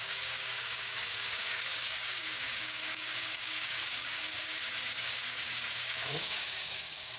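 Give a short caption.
A New York strip steak sizzling steadily as it fries in foaming butter and oil in a nonstick pan.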